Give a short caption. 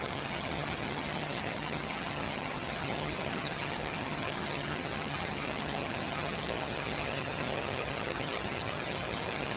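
Stream of water rushing over rocks as a steady noise.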